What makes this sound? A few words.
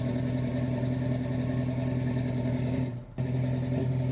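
car exhaust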